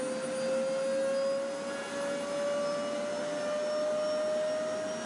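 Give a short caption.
Small Hoover vacuum cleaner's motor speeding up under ever-increasing supply voltage, its whine climbing steadily in pitch and getting louder throughout, with the rush of air over it. The motor is being overdriven well past its rating on the way to failure.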